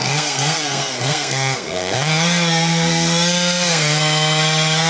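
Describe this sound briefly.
Chainsaw cutting into the base of a large tree, running at high revs, its engine pitch sagging under load as the chain bites and climbing back again and again.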